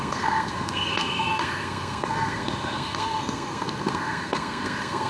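Tennis balls being struck by rackets and bouncing on grass courts: a few sharp, separate pocks, the loudest about four and a half seconds in, with birds chirping high in the background.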